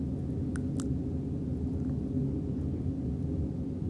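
Two light laptop key taps about a second in, over a steady low background rumble.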